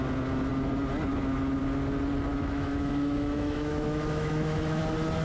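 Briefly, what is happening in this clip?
Rotax 125cc two-stroke kart engine heard onboard at racing speed, its pitch climbing as it accelerates and falling as it slows into corners, several times over. Other karts' engines run close by at different pitches.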